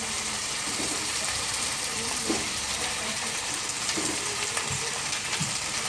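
Drumstick pieces, onion and tomato sizzling steadily in hot oil in a stainless steel kadai, with a light crackle.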